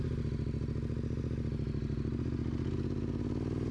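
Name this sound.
motorcycle engine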